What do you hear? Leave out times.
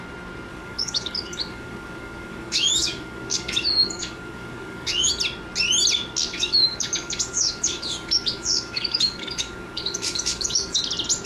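Six-month-old European goldfinch singing.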